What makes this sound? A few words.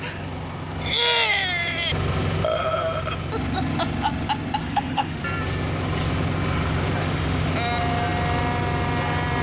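bus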